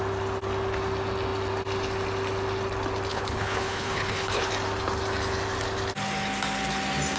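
Thick curry sauce with chicken pieces simmering in a pan while being stirred, over a steady electrical hum. The hum shifts to a different pitch abruptly about five and a half seconds in, and a few light knocks follow near the end.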